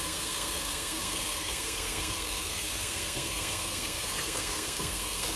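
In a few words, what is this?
frying food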